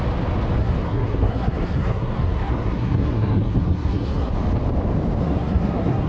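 Steady wind buffeting on the microphone while riding a Honda CB 250F Twister motorcycle at highway speed, with the bike's engine and road noise underneath.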